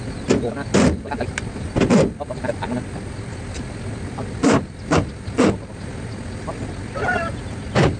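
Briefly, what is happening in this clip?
Irregular sharp knocks and bangs on corrugated zinc roofing sheets as they are worked on, about a dozen hits spread through, several coming in quick groups of two or three.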